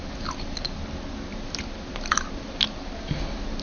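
Steady low background hum with a few faint, scattered clicks and small sharp noises.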